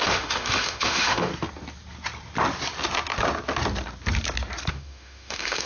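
A cardboard Pokémon card box being opened by hand: packaging crinkling and cardboard being handled, with irregular crackles and a few sharper knocks.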